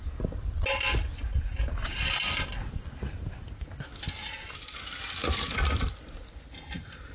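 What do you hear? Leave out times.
Hollow concrete blocks being set down and shifted into place on a block wall: gritty scrapes of block on block and sharp knocks, repeated several times with short pauses between.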